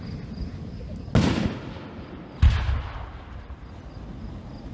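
Two aerial fireworks shells bursting: two sharp booms about a second and a quarter apart, the second the louder, each trailing off over about half a second.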